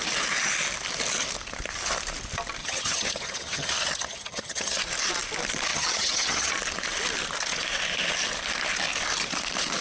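Ice skate blades scraping and hissing across pond ice in swells, with a few sharp clicks of hockey sticks and puck on the ice.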